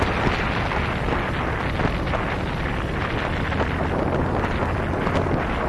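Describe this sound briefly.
Heavy wind buffeting the microphone on a moving cruiser motorcycle, over a steady low engine rumble and road noise.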